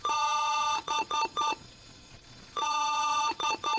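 Desktop PC's BIOS beep code at power-on: one long beep followed by three short beeps, the pattern starting again near the end, over a steady background hum. A repeating long-and-short beep pattern during the power-on self-test is the BIOS signalling a hardware error.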